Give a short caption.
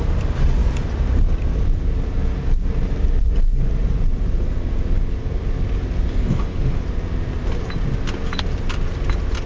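Car driving, heard from inside the cabin: a steady low rumble of engine and tyres, with the engine note drifting up and down and scattered small clicks and rattles.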